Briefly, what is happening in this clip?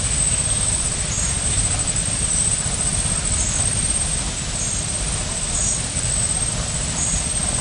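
Outdoor ambience: wind rumbling on the microphone.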